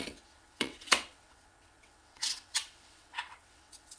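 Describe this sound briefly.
Scattered clicks, taps and knocks of a plastic featherboard and its wooden block being handled, set down and bolted onto a router table.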